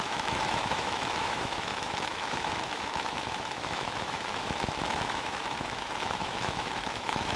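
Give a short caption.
Rain falling steadily on the fabric of a small dome tent, heard from inside the tent: an even, dense patter of drops.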